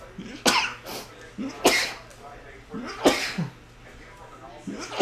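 A man sneezing over and over, about five sudden sneezes one to two seconds apart.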